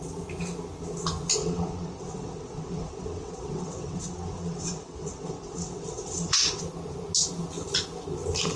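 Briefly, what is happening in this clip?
Hands squeezing and kneading a clear glitter slime packed with foam beads (floam), giving scattered soft crackles and pops, two of them louder, over a steady low hum.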